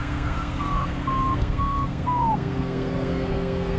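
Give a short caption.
Paragliding variometer beeping its climb tone.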